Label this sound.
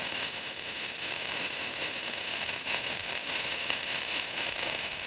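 welder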